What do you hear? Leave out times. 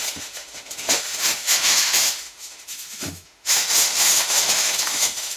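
Aluminium foil crinkling and rustling as hands press and fold it down over a cooking pot's rim, sealing the pot for dum cooking.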